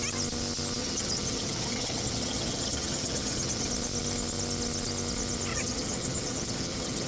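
Battery-powered ice auger drilling a hole through lake ice at a distance: a faint high whir over a steady electrical hum.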